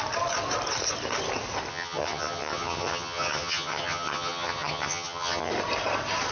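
Close-miked chewing and mouth sounds of a person eating rice and fried side dishes by hand: many short, irregular smacks and clicks.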